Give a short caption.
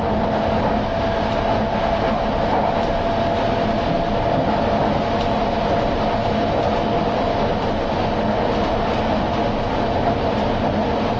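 London Underground Hammersmith & City line train running between stations, heard from inside the carriage: a steady rumble of wheels on rail with a motor whine that rises slowly in pitch.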